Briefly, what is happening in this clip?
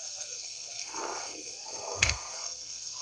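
Crushed bitter gourd peels, seeds and onion sizzling in hot oil in a pan as they are stirred with a wooden spatula, a steady hiss.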